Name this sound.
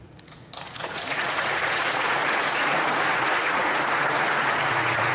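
applause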